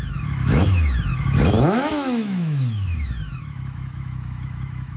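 Motorcycle engine revved twice. The second rev climbs higher and falls away over about a second, then the engine settles into a steady idle.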